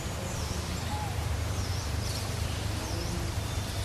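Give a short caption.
Outdoor ambience: a steady low rumble with small birds chirping now and then, high and short.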